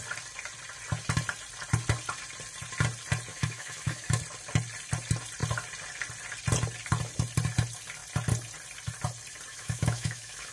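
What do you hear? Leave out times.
Steady crackling and sizzling from the heating boiler, with many sharp irregular crackles and soft low thuds, like food frying.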